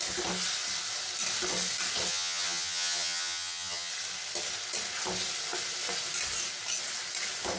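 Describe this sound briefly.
Potato wedges and ground onion-ginger-chili paste frying in oil in a metal karahi, sizzling steadily, while a metal spatula stirs and scrapes against the pan with frequent irregular clicks.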